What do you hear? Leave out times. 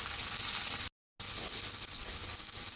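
Pointed gourd (parwal) pieces sizzling and crackling as they fry in hot oil in a stainless steel kadai, with a metal spatula scraping and stirring them now and then.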